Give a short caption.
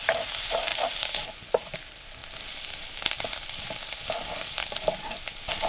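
Chopped shallots sizzling in hot oil in an iron wok-style pan, a steady frying hiss, while a spatula stirs them with frequent knocks and scrapes against the pan.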